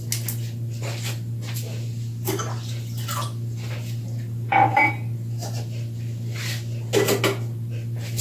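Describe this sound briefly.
Kitchen handling sounds over a steady low hum.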